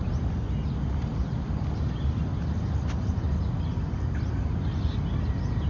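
Outdoor ambience: scattered short bird chirps over a steady low rumble, with one sharp click about three seconds in.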